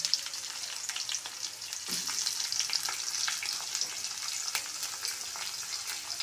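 Freshly added sliced onions sizzling in hot oil with cumin seeds and green chillies, with a steady frying hiss dotted with small crackles.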